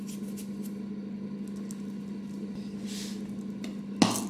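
Steady low hum with faint light ticks of salt being sprinkled over a bowl of meat filling, then a single sharp click from a pepper grinder about four seconds in.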